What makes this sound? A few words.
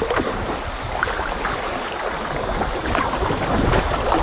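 river water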